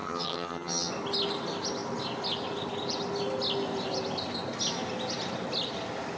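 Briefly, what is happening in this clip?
Small songbirds chirping outdoors.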